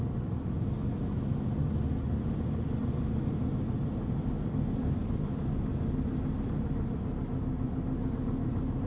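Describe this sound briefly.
Steady low rumble of a car's engine and tyres on asphalt, heard from inside the cabin while cruising along a highway.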